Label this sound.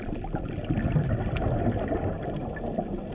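scuba regulator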